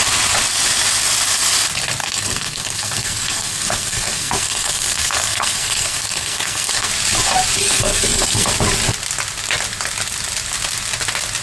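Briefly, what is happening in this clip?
Rice and egg frying in a pan on a gas stove, sizzling steadily while a wooden spatula stirs and scrapes them, with many quick clicks and taps of the spatula against the pan.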